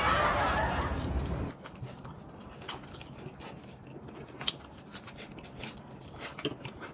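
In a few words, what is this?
noodle slurping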